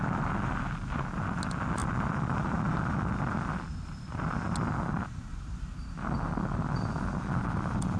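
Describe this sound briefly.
Wind buffeting the microphone of a helmet-mounted action camera on a moving bicycle.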